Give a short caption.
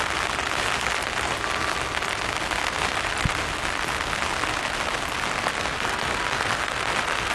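A steady, noisy patter.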